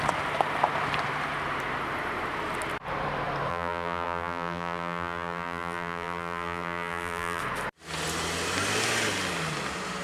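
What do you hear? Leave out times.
A motor vehicle's engine running under a steady outdoor noise.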